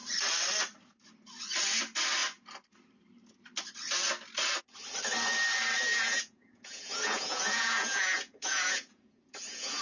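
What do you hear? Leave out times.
Cordless Makita drill-driver and impact driver drilling and driving screws into pine boards. It runs in a string of short bursts with pauses between them.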